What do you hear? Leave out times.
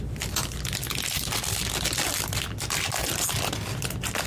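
Foil wrapper of a Topps Chrome baseball-card pack being torn open and crinkled.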